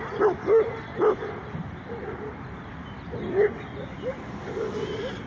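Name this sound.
dog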